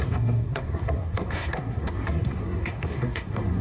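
Large curved chopper dicing giant conch meat on a wooden chopping block: quick, irregular knocks of the blade striking the wood, over a steady low rumble.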